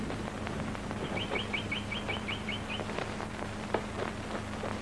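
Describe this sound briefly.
Steady low hum and background noise with scattered clicks.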